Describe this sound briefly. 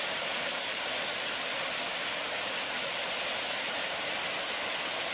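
Chopped onions and green chillies sizzling in hot oil in a wok: a steady, unbroken sizzle.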